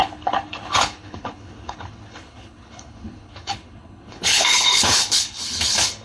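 Olympia stainless steel pressure cooker lid clinking against the pot as it is handled and lifted off. A few light metal clicks come near the start, and a louder burst of clanking with a short metallic ring comes about four and a half seconds in.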